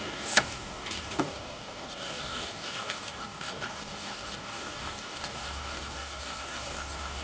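Wooden stir stick mixing paint in a metal tin, a faint steady scraping and swishing. A sharp knock about half a second in and a lighter one just under a second later.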